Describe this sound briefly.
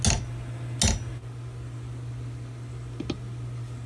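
Five sharp metallic taps, evenly spaced, on a nail set in a wooden knob clamped in a vise.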